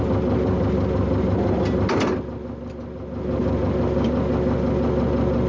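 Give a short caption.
Engine with a vertical exhaust stack running steadily, heard from beside the stack.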